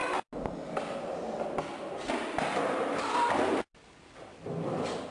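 Skateboard on a bare concrete floor: wheels rolling, sharp tail pops and the board slapping and clattering on the concrete during kickflip attempts and a bail. The sound cuts out abruptly twice.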